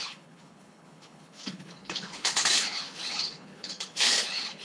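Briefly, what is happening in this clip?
A handheld power tool running in several short bursts, its pitch rising and falling with each pull of the trigger, as bolts are undone on an engine mounted on an engine stand.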